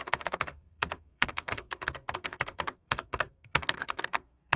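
Computer keyboard typing in quick runs of keystrokes, broken by short pauses, as text is typed out.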